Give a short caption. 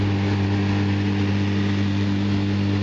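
Polaris RZR side-by-side's engine held at a steady pitch while all four tires spin on a rock in a burnout.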